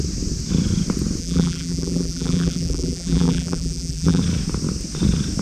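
Tabby cat purring close up while being stroked, a low rumble that swells and fades in a slow rhythm about once a second, a sign of the cat's pleasure at being petted.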